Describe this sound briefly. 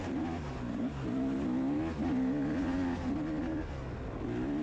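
Yamaha YZ250-series 250cc two-stroke dirt bike engine revving up and down again and again as the throttle is opened and shut.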